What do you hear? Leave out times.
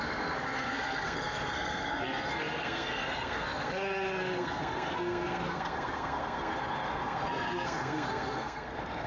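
Steady murmur of many voices in a large exhibition hall, with a constant engine-like running sound underneath.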